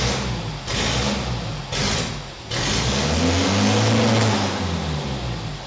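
Ford Sierra engine with Bosch K-Jetronic injection and a homemade guillotine throttle body, running for the first time. It is revved in three short blips about a second apart, then in one longer rev that rises and falls, and it winds down near the end.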